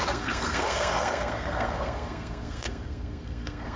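Croboll RC monster truck running, its electric motor driving it across grass and onto pavement, with two sharp clicks near the end.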